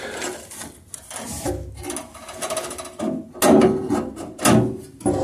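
Steel bandsaw blade being handled and worked onto the lower wheel of a Dunlap bandsaw: small metallic clicks and rustling, with two sharp knocks that ring briefly, about three and a half and four and a half seconds in.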